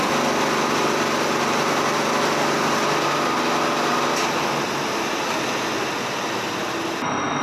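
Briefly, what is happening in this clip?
Steady mechanical hum and whir of machinery and ventilation in a large assembly hall.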